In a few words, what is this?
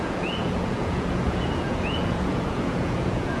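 frog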